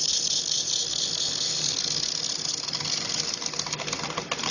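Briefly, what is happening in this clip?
Industrial belt sander running with a steady low hum.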